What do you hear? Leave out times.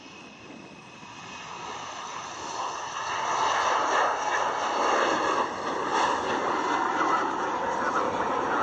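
Embraer E190's turbofan engines at takeoff power as the jet rolls down the runway, lifts off and climbs out.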